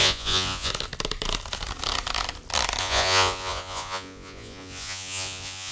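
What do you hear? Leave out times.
Fingers scratching, squeezing and rubbing a small sponge-like pad close to the microphone.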